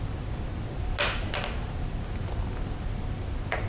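A few light, sharp clicks and taps of lab items being handled and put down on a plastic tray: a metal spatula and a brown glass reagent bottle. Two clicks come about a second in and two or three more near the end, over a faint low hum.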